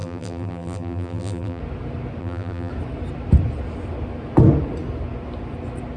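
Light clicking of small metal carburetor parts being handled, then two knocks about a second apart, the second the louder with a short ring, as the cast metal carburetor bowl is knocked on the workbench. A steady low hum runs underneath.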